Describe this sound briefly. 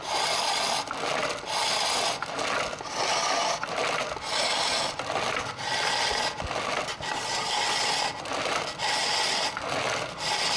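Carving knife scraping the rough dried lacquer off a bamboo vessel as it turns on a pole-and-string lathe, smoothing its surface.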